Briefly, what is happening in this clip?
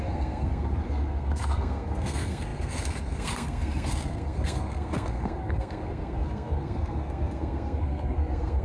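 Footsteps on a dirt woodland trail.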